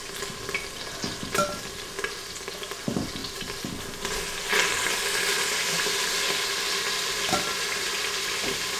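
Beef pieces sizzling as they brown in hot oil in an Instant Pot's stainless steel inner pot on Sauté. In the first half, metal tongs click as pieces are laid in. The sizzle grows louder and steadier a little before halfway.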